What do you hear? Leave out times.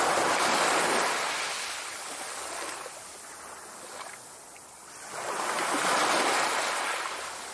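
Small waves washing up onto a sandy beach and draining back.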